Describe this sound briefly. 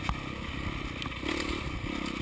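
Dirt bike engine being ridden hard, its revs rising and falling through the throttle.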